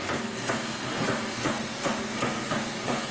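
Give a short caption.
Amada Pega 244 CNC turret punch press running.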